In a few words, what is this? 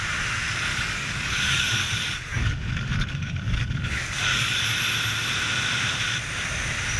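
wind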